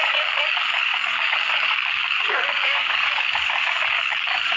江山樂活, 桃米里Nantou County - Ecological pool
Ecological pool, Various types of frogs, Frogs chirping
Zoom H2n MS+XY